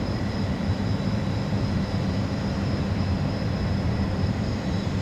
Night drones, insects, distant voices.
Telinga Parabolic stereo mic. Dat recorder